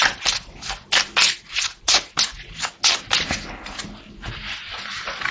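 A deck of Lenormand cards being shuffled by hand: quick, irregular snaps and taps of cards striking each other. In the last couple of seconds the taps give way to a soft, steady rustle of cards sliding.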